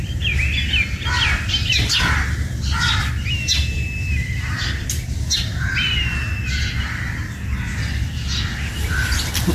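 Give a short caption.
Several birds calling: many short harsh calls and chirps.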